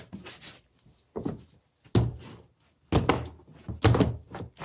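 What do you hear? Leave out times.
Irregular thunks, knocks and scraping from a small 12 V lead-acid battery being handled and fitted into a plastic kayak hull through a deck hatch, with the rustle of its wiring.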